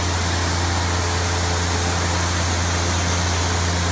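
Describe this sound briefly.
Compressed-air spray gun spraying a tinted shading coat onto a cherry tabletop: a steady hiss of air and finish, over a constant low machine hum.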